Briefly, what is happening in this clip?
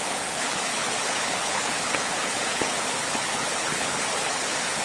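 Steady, unbroken rush of flowing river water.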